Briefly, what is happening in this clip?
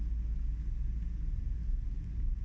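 Steady low rumble inside a Boeing 777's cabin as the airliner taxis on the ground, its engines running at taxi power.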